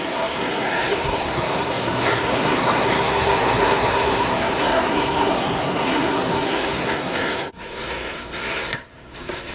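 NuWave countertop convection oven running, its fan giving a steady hum with a faint steady tone. The hum cuts off abruptly about eight seconds in.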